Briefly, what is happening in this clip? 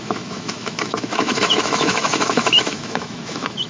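Young chickens dust bathing in sand.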